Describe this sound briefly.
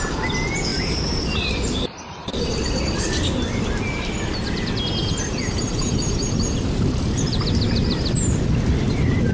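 Songbirds chirping and trilling over a steady low rushing background.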